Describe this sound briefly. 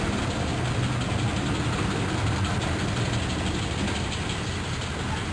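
Diesel engine of a steam-outline miniature locomotive running with a steady hum.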